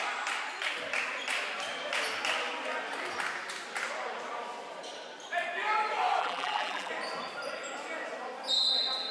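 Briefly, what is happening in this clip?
Basketball bouncing on a hardwood gym floor during play, with many short knocks throughout, under spectators' voices echoing in the gym.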